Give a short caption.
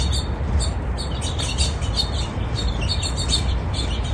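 Small songbirds chirping rapidly and continuously, many short calls overlapping, over a steady low background rumble.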